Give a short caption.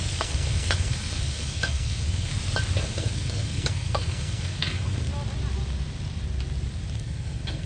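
Meat stir-frying in a wok: oil sizzling while a metal ladle and spatula scrape and clink against the pan again and again, over a steady low rumble.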